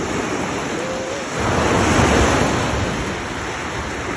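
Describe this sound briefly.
Waves breaking and washing up a gravel beach, with wind buffeting the microphone.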